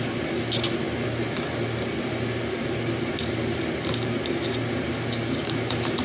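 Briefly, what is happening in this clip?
Light, scattered clicks and taps of wooden craft sticks and long fingernails being handled on a tabletop.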